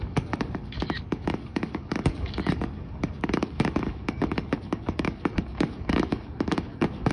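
Fireworks display: aerial shells bursting in a rapid, continuous string of bangs and crackles, several a second.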